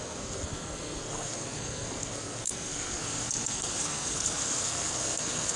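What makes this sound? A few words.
traffic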